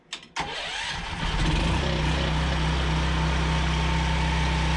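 DuroMax XP4850EH portable generator engine starting: a few clicks, then it starts up about half a second in and settles into a loud, steady run.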